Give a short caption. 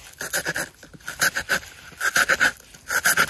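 Knife cutting a large red onion on a small wooden cutting board.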